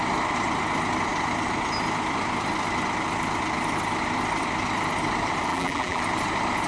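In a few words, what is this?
diesel engine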